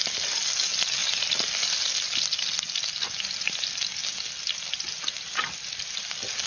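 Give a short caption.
Chopped onion and garlic frying in oil in a wok, with steady sizzling as a wooden spatula stirs and taps against the pan.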